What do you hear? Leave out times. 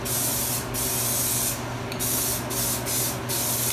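Aerosol spray-paint can hissing in repeated bursts of varying length, with brief pauses between passes, over a steady low hum.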